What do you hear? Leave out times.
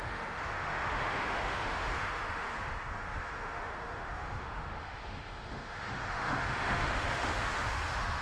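Cars passing on a wet road.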